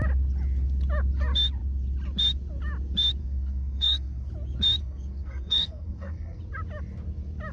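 Grey francolins calling: six loud, sharp, short calls come about a second apart over softer chittering notes from the flock, with a steady low rumble underneath.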